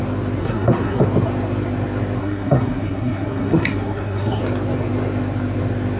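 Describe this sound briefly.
Pencil scratching on paper in short strokes while small figures are sketched, with a few light knocks of the pencil on the sheet. A steady low hum runs underneath.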